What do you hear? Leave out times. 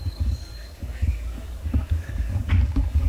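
Low, irregular thumping rumble from a handheld camera being carried at walking pace: footsteps and handling noise on the microphone.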